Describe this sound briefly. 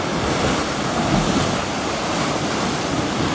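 Heavy ocean surf churning against a rock ledge, with seawater pouring off the rock back into the swirl. A steady rushing wash with a few louder surges.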